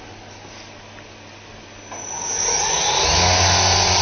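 Epoxy granite CNC vertical mill starting up: about two seconds in, a hiss of flood coolant spraying inside the enclosure builds, and about a second later a steady machine hum cuts in and holds.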